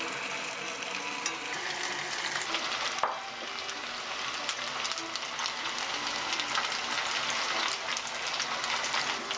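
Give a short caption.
Raw gyoza deep-frying in a pot of oil, which sizzles and crackles steadily as the dumplings are added.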